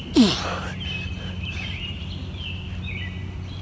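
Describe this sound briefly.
A steady chorus of rapid, high chirping from night insects. Over it, a man doing push-ups breathes out hard.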